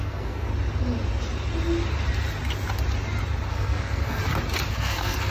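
Steady low background rumble, with a few faint taps near the end as a hardcover picture book is closed and pressed shut by hand.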